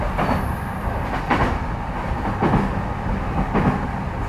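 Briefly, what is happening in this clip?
Inside an E233-5000 series electric motor car running along the line: a continuous wheel-and-rail rumble with sharp clicks over the rail joints at a steady rhythm.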